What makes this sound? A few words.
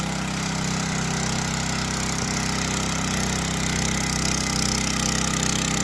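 tiller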